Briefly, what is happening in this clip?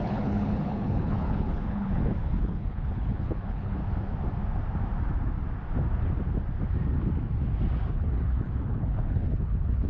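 Car driving slowly, with engine and road noise.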